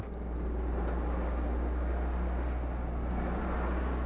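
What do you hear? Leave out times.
Kawasaki Versys 650's parallel-twin engine running at low revs while the motorcycle is edged along at walking pace.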